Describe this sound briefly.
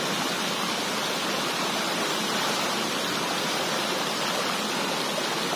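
Steady rushing of a small waterfall pouring into a rock pool, even and unbroken throughout.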